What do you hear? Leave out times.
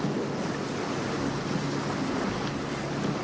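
Strong wind buffeting the microphone over choppy water, a steady rushing noise, with a faint low hum underneath.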